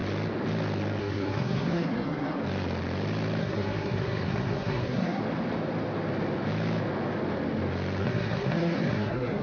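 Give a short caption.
BWP-1 (BMP-1) tracked infantry fighting vehicle driving off-road, its UTD-20 V6 diesel engine running loud and steady under the noise of the running gear, the engine note rising and falling several times as it drives over the ruts.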